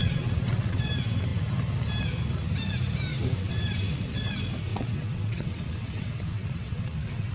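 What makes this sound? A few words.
bird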